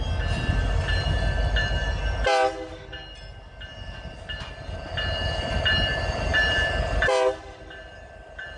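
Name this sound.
train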